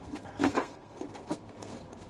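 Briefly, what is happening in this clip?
Light clicks and taps of hands working masking tape onto a leather backpack, over a steady low hum.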